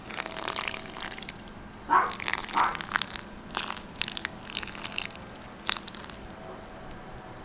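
Water poured from a metal bottle splashing onto potting soil and squash leaves in a terracotta pot: an irregular patter and crackle, heaviest in the first half.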